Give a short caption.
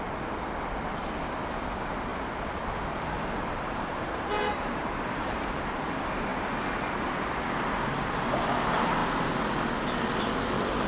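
Steady city road traffic noise.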